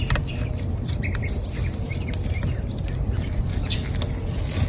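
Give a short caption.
A fillet knife cutting along a lionfish on a wooden cutting board: sparse faint clicks and ticks of the blade through skin and bone, over a low steady rumble.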